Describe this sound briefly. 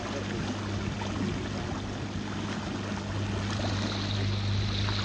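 Motorised wooden canoe under way: a steady low engine hum with water rushing along the hull.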